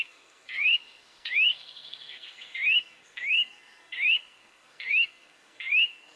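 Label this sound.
nuthatch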